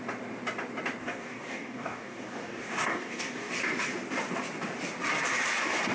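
Knife clicking and scraping on a plastic cutting board as fat is trimmed off raw pork chops, followed by footsteps and handling noises, with a louder burst of clattering noise lasting about a second, some five seconds in.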